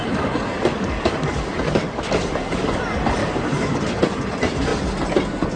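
Train of open-air passenger cars and a caboose rolling past: steady rumble of the wheels on the track with many sharp, irregular clicks and knocks as the wheels cross rail joints.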